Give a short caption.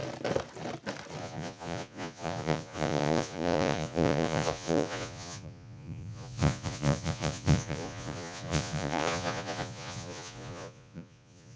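Fingers rubbing and pressing on an inflated latex balloon: a dense run of irregular rubbery squeaks and scrapes.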